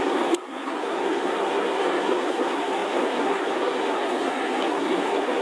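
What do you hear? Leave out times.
Steady background hiss without any tone or rhythm.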